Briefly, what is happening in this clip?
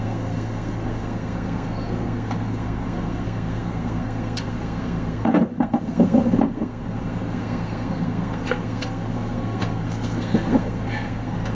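A screwdriver backing screws out of the aluminium crankcase cover of a Craftsman air compressor pump: scattered small clicks and taps over a steady low hum.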